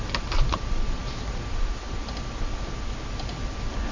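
Typing on a computer keyboard: a quick run of keystrokes in the first second, then a few scattered taps as a password is entered.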